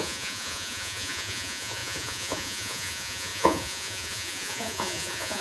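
Minced beef sizzling as it browns on high heat, stirred and broken apart with a wooden spoon that knocks against the pot a few times, most sharply at the start and about three and a half seconds in.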